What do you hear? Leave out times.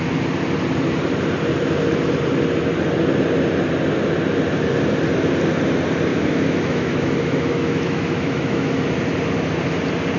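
Steady rushing water noise with a low machine hum from the aquarium's pumps and filters.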